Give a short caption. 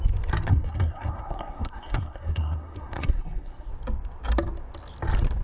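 Loud, irregular low buffeting in bursts with sharp clicks as bullfinches and a hawfinch flutter on and off a wooden bird table close to the microphone.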